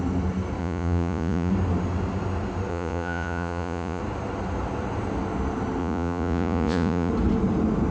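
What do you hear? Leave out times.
Zurich tram running between stops, heard from inside the passenger cabin: a steady rumble of wheels and running gear with a humming drive that slides up and down in pitch. A few sharp clacks come from the track.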